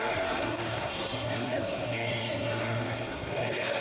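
Badminton rally on an indoor court: sharp strikes about every second and a half, over players' voices and a steady low hum.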